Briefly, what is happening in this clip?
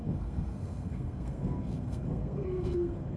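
Merseyrail electric train running between stations, heard from inside the carriage: a steady low rumble of the wheels on the track.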